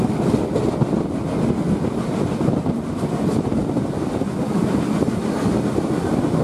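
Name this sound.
steam train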